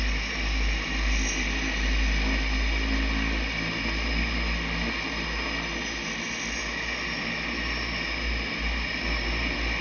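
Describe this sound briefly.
Seaplane's propeller engines running steadily at low power as it taxis on the water, heard from inside the cockpit: a continuous low rumble under a steady high whine that swells and fades slowly.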